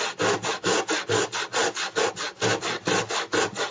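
A Spear & Jackson brass-backed tenon saw is cutting a softwood block in quick, even rasping strokes, about five a second. This is a freehand cut down the middle of a housing-joint trench to break up the waste before it is chiselled out.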